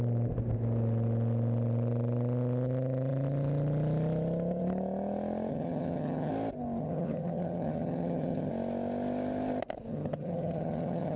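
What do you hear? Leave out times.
Ford Focus RS Mk2's stage 2 tuned, turbocharged five-cylinder engine heard through a full Milltek exhaust with no silencers and a sports catalyst, accelerating through the gears: its note rises.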